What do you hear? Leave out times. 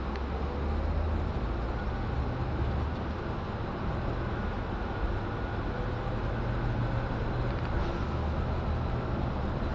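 City transit bus heard from inside the passenger cabin: a steady low engine and road rumble.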